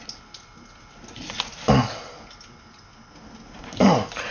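Water dripping from a stop valve that will not shut off fully: the valve is failing and has to be replaced. Two louder drops land about two seconds apart.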